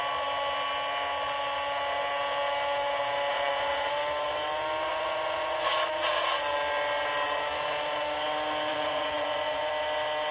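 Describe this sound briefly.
Small model-airplane engine running steadily at high revs, a buzzing drone with a strong stack of harmonics.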